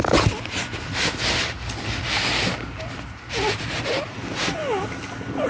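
Newborn beagle puppies squeaking: a handful of short, faint squeaks that rise and fall in pitch fill the second half, after one brief loud sound about a third of half a second in and a couple of soft rustling hisses.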